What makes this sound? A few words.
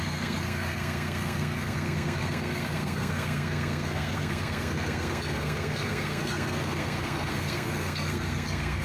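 diesel engine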